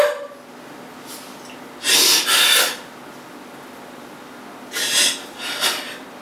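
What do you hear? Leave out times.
A woman sobbing.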